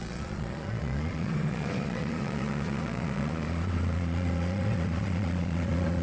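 Heavy diesel engines working hard under load as a wheel loader tows a mud-stuck truck on a taut cable, the engine note stepping up about half a second in and again about three and a half seconds in as the throttle opens.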